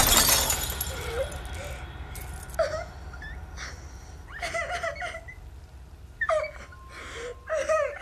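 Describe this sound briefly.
A mirror shatters with a loud crash.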